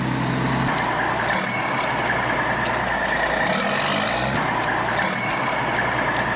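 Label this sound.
vehicle engine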